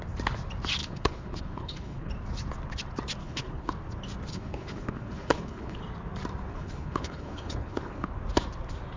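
Tennis ball sharply struck and bouncing on a hard court, with players' shoes shuffling, over a steady low wind rumble on the microphone.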